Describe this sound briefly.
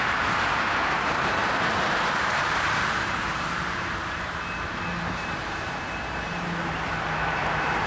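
Road traffic passing.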